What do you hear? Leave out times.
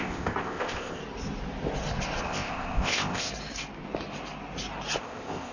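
Brown paper courier mailer being handled and torn open: irregular rustling and crackling of the stiff paper.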